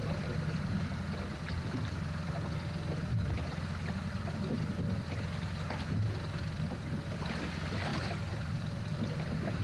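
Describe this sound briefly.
Boat-deck sounds at sea: wind on the microphone and water against the hull over a steady low drone, with scattered brief knocks and splashes.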